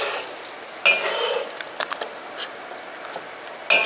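Metal ladle scraping and stirring curry sauce in a wok, with the sauce sizzling at the edges. The ladle strikes the wok sharply twice with a short metallic ring, about a second in and near the end.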